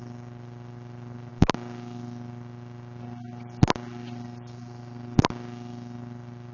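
A low, steady electrical hum with three loud, sharp double clicks, about two seconds apart.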